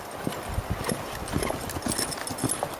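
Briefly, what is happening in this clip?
Hoofbeats of a two-year-old reining mare jogging on a sand arena under saddle: soft, regular footfalls.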